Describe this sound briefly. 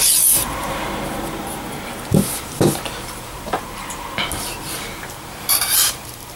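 Steel knife blade being stroked across a 400-grit coarse whetstone, a long run of rasping scrapes with brief gaps, setting a new edge on a blade that has just been dulled.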